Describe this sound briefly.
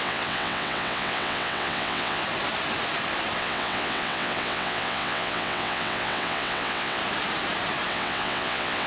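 Pongour Falls, a wide, many-tiered waterfall spilling over rock ledges: a steady, loud rush of falling water, even and unbroken, heaviest in the upper range.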